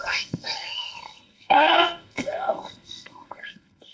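A man's breathy, mostly unvoiced laughter, with one louder gasp of laughter about two seconds in and smaller puffs of breath after it.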